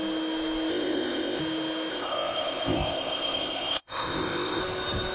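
Small electric air pump running steadily as it inflates a double air mattress: a steady whine over a rushing hum. About three and a half seconds in it breaks off for an instant and resumes a little higher in pitch.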